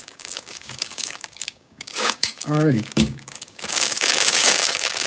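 Plastic packaging crinkled and torn by hand, in irregular crackling spurts that become loud and continuous over the last second and a half.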